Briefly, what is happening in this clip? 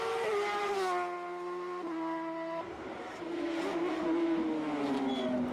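Silver Car S2 hillclimb racing car's engine at full throttle, the pitch climbing hard and dropping sharply at each gear change, with several dips and recoveries where it slows for bends and accelerates away again.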